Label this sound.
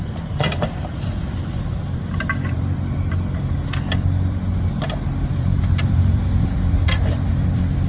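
motor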